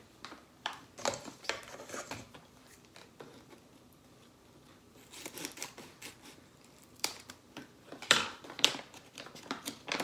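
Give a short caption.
Crinkling and rustling of a whole-bean coffee bag being handled.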